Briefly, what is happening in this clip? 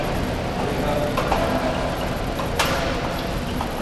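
Gym room ambience: indistinct background voices with a few sharp clicks.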